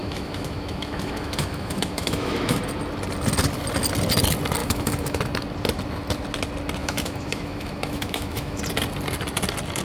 This is the recording of the sound of the Highline on our NYUAD campus.